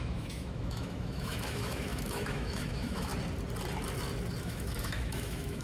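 A child's bicycle rolling over a concrete floor, tyres rumbling, with scattered small clicks and light rattles.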